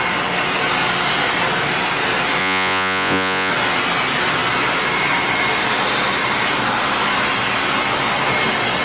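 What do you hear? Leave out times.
Toshiba VC-8300 canister vacuum cleaner running steadily: a continuous rush of suction air with a thin, steady high whine from the motor.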